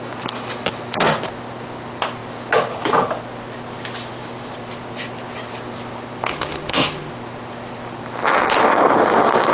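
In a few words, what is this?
match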